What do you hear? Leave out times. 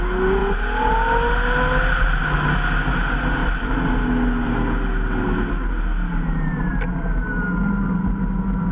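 Zero SR electric motorcycle's motor whining as it rides.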